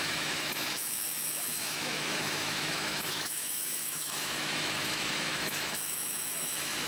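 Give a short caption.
Packaging machinery running.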